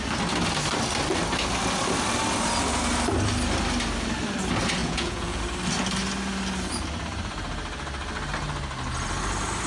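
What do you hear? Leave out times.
Automated side-loader garbage truck's natural-gas engine revving up and falling back several times as it drives the hydraulic lift arm.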